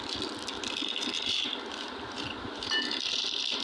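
Plastic Oreo biscuit wrapper crinkling as hands work it open, with scattered small clicks and two louder bursts of rustling, about a second in and near the end.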